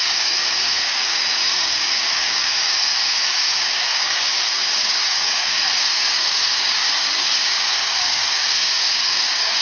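Steady hiss of steam escaping from the standing LNER Peppercorn A1 Pacific steam locomotive 60163 Tornado, with an even, high whistle-like tone running through it.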